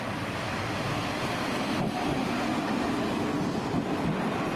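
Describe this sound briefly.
Train running on the line, a steady rumble with wheel and rail noise that slowly grows louder.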